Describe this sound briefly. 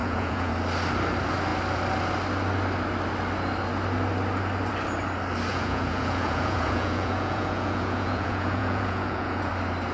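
Diesel engine of a rail track-maintenance machine running steadily, a constant low hum.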